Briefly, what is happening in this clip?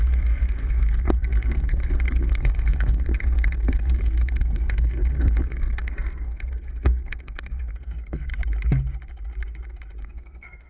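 Riding noise from a camera mounted on a cyclocross bike going over a dirt course: a steady low rumble of wind and vibration on the microphone.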